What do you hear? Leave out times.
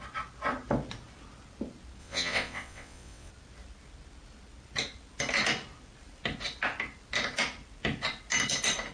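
Hands working on a mini lathe's steel parts: a string of short metal clicks, knocks and scrapes, with a few short pauses.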